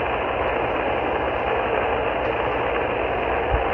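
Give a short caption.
Steady shortwave static hiss from an Icom IC-R30 receiver in upper-sideband mode, tuned to the 8918 kHz aeronautical channel, with no transmission heard.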